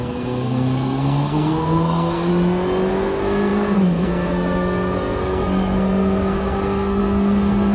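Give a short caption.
Kawasaki Z900's inline-four engine through an Ixil SX1 full exhaust, under way at mostly steady revs.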